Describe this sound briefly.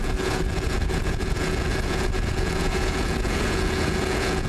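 Caterpillar 416C backhoe loader's diesel engine running steadily as the machine travels at road speed, heard loud from the operator's seat.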